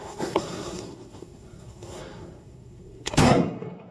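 A single shot from a 20-gauge shotgun firing a tungsten (TSS) turkey load, a loud sharp report about three seconds in that rings out briefly. A couple of small clicks come before it.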